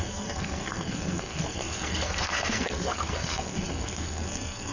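Shallow river water trickling and lapping among rocks, with a few faint small splashes, under a thin steady high-pitched whine.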